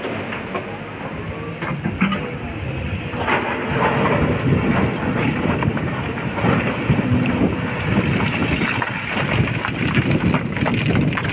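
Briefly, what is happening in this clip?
Sany crawler excavator's diesel engine running steadily while its bucket dumps loads of broken quarry rock into a dump truck's body: long spells of rocks clattering and rumbling into the bed.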